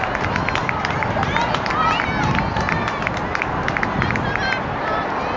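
Outdoor ambience of a youth soccer match: indistinct, distant calls and shouts from players and spectators, with many short high chirps, over a steady low background noise.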